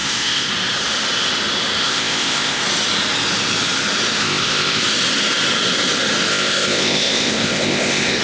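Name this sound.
jet engine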